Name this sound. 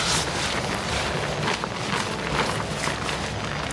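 camp stove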